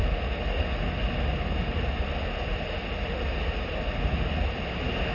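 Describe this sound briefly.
Honda XRE 300's single-cylinder engine running at road speed on a dirt road, with wind rushing over the microphone.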